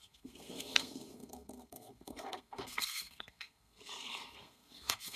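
A sheet of printed paper rustling and crackling as it is folded diagonally and creased by hand, with a few sharp clicks.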